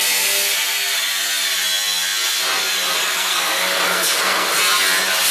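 Angle grinder with a cut-off disc cutting through the old sheet metal of a Ford F100 truck body, running continuously with a harsh grinding hiss. The motor's pitch wavers slightly as the disc loads up in the cut.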